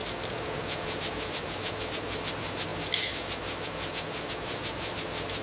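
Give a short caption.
Industrial machinery running: a steady hum with a fast, even clatter on top.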